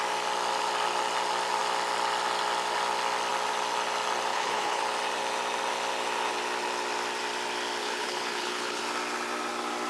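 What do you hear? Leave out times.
Steady hum of saltwater aquarium equipment: a low drone of several steady tones over a faint hiss.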